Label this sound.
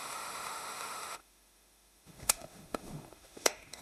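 small motor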